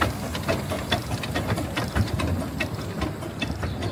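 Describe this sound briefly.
Miniature steam train on the move: wheels and open carriages rumbling along the track, with frequent irregular clicks and knocks.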